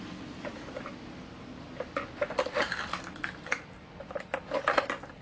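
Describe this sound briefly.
Hard plastic cups of a dog puzzle feeder clattering and knocking against the plastic base and brick paving as a dog noses them out.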